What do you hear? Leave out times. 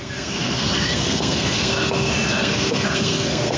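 Riverbank ambience.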